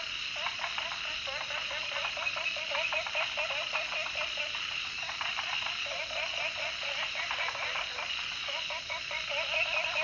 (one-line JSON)
{"title": "顏氏牧場, 埔里鎮桃米里, Taiwan - Frogs and Insects sounds", "date": "2016-06-07 19:15:00", "description": "Frogs chirping, Insects called\nZoom H2n MS+XY", "latitude": "23.93", "longitude": "120.91", "altitude": "701", "timezone": "Asia/Taipei"}